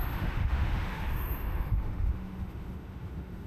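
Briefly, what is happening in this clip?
Wind buffeting the microphone on a moving e-bike, with two cars passing the other way.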